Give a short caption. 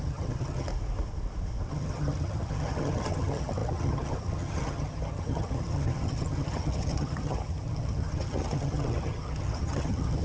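Loud, steady wind buffeting the microphone of a camera riding on a moving dog sled, mixed with the low rumble of the sled running over a packed snow trail.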